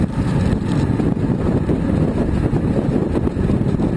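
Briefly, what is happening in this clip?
Wind rushing over a bicycle-mounted action camera's microphone while riding: a loud, steady low rumble.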